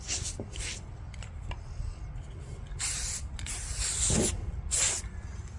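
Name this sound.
spray can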